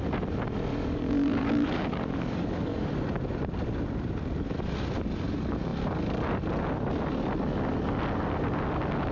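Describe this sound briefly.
Suzuki RM-Z450 motocross bike's single-cylinder four-stroke engine running hard while riding off-road, revving up and down, with wind buffeting the microphone.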